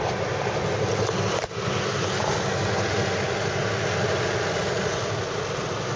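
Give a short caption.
Steady road and engine noise of a moving car, heard from inside the cabin.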